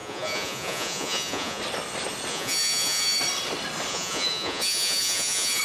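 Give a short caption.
Container freight train hauled by an EH500 electric locomotive rolling along the tracks, its wheels squealing at a high pitch over a steady rolling rumble. The squeals come and go in several tones.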